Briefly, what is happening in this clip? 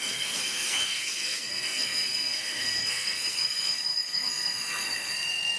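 Empty intermodal well cars of a freight train rolling past, with brake shoes and steel wheel flanges squealing against the rails in several high tones that come and go and shift in pitch, over the rolling noise of the wheels. The squeal comes from the train braking for a 20 mph curve ahead.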